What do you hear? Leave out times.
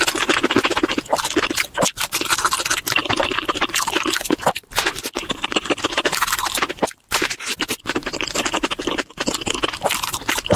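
Close-miked eating of a burger and crispy fried chicken nuggets: continuous wet chewing and crunching, broken by several brief silent gaps.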